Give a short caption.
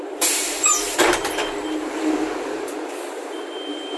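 Cabin noise of a Bonluck JXK6120L natural-gas city bus on the move, a steady running drone.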